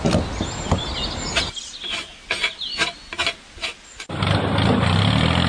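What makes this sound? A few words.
small motor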